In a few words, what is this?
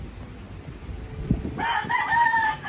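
rooster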